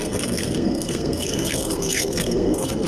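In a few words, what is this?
test cylinder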